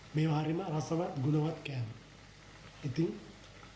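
Hot oil sizzling steadily in a pan as cauliflower vade (fritters) deep-fry.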